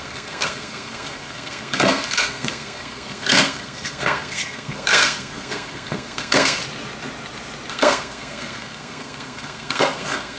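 A knife knocking and clicking on a wooden cutting board while cutting and shaping slices of white root vegetable: about seven short, sharp knocks spaced a second or two apart.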